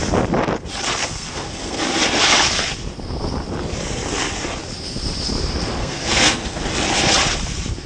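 Wind buffeting the camera microphone while skiing fast downhill, with skis hissing and scraping over the snow in surges through the turns.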